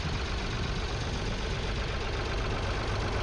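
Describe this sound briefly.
Ford 3000's 2.9-litre three-cylinder diesel engine running steadily, heard close up, while the tractor pulls a two-furrow mounted plough.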